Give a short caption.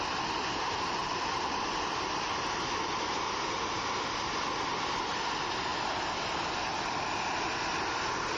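Lucky Peak Dam's outlet conduits discharging a high-pressure flood-control release: two jets of water blasting out and crashing into the river spray in a loud, steady rushing roar that does not let up. It is the yearly release that lowers the reservoir to take in snowmelt.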